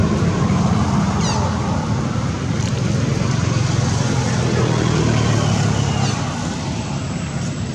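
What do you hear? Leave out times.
Steady low engine rumble of motor traffic, with a couple of faint high chirps.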